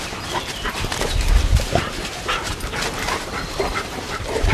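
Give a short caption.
Scent hounds yelping and rustling through dry leaves and bracken, with hurried crunching footsteps.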